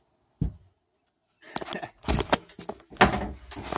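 One thump, a moment of dead silence, then a run of knocks, bumps and rustling from someone clambering down through a deck hatch into a small fibreglass sailboat cabin while carrying the camera.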